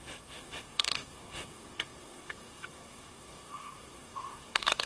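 Light clicks and taps of a cat's paw and claws against a laptop, with a quick rattle of clicks about four and a half seconds in.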